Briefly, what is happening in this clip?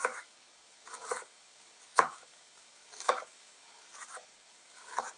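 Chef's knife chopping onion on a plastic cutting board.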